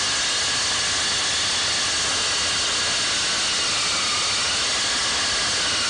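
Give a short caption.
RT-160 core drilling machine running under load as its core bit cuts into clinker brick, with a dust-extraction vacuum running at the same time: a steady loud grinding noise with a high motor whine.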